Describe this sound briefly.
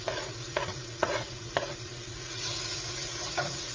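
Chopped bell peppers, onion, celery, garlic and shallots sizzling in hot olive oil in a stainless steel pot. Repeated short scrapes and knocks come from the vegetables being pushed off a plastic cutting board and stirred with a wooden spoon.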